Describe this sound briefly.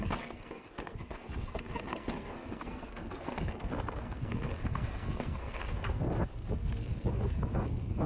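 Wind rushing over the microphone while a mountain bike rolls fast down rocky dirt singletrack, its tyres crunching and the bike rattling and clicking over stones.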